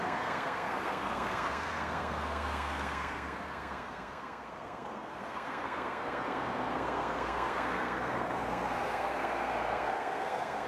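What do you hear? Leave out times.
Steady rush of road traffic that swells and fades, with two brief dips in loudness.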